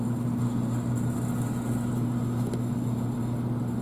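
Steady low electrical hum of a running three-rail O gauge toy train layout, holding one constant pitch.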